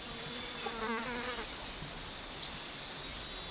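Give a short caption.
Steady, high-pitched insect chorus of crickets or cicadas, two unbroken tones that hold throughout.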